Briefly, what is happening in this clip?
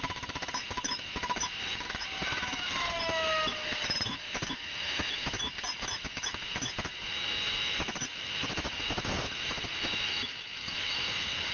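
Hand hammer striking a glowing 5160 steel knife blade on an anvil.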